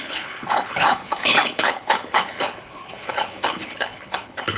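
Chopsticks clicking and scraping on a steel plate in irregular short knocks, with wet eating and sipping sounds.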